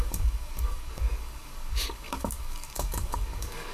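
Scattered light clicks and key taps on a computer keyboard and mouse, irregular and about a dozen in all, as text is copied and pasted into a text box.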